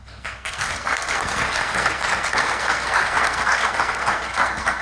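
Small audience applauding, building up over the first second and fading out near the end.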